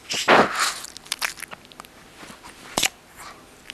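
A shih tzu mouthing and licking right against the camera's microphone: a scraping rub about half a second in, small crackles, and a sharp click about three seconds in.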